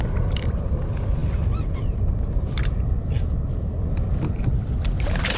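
Steady wind rumble buffeting the camera microphone on an open kayak, with a few short knocks scattered through it. The strongest knock comes about five seconds in.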